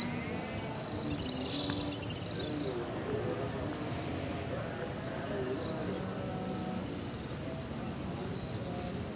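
A flock of small birds flying overhead, giving high, buzzy chirps one after another, loudest about one and a half seconds in.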